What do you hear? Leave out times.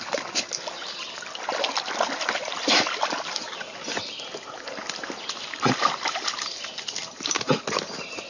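Dogs wading in a shallow pond: water sloshing and trickling around their legs.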